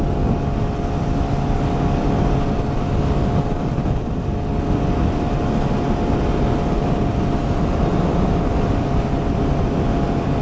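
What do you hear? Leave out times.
Kawasaki Z900's inline-four engine running at a steady cruise over rushing noise.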